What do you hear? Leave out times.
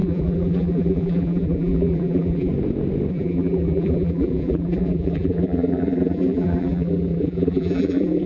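Motocross dirt bike engine revving hard and easing off again and again as it is ridden around a dirt track, its pitch rising and falling. Heard from a helmet-mounted camera.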